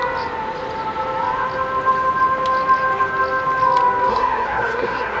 L'Aquila, Centro comm. L'Aquilone - 2017-06-08 03-L'Aquilone